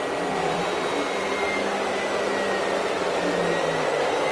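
Steady whirring machine noise with faint, slightly wavering tones in it, like a motor or fan running without pause.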